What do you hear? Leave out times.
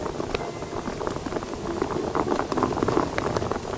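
Rain pattering close to the microphone: a steady, dense crackle of small drops with no break.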